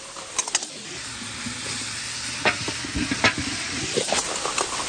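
Onion-tomato masala with ginger-garlic paste and green chillies frying in oil in a large aluminium pot, sizzling steadily. A wooden paddle stirs it, knocking and scraping against the pot several times.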